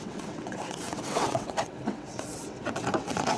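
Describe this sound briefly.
A cardboard sleeve being slid off a tablet box by hand: cardboard scraping and rubbing on cardboard, with scattered light taps and knocks as the box is handled.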